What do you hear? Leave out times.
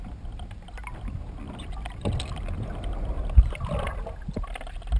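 Muffled underwater sound picked up through a waterproof camera housing mounted on a speargun: a low rumble of water moving past, with irregular knocks and swishes as the spearfisher swims and kicks with fins.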